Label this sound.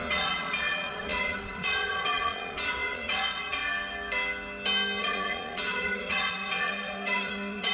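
church bells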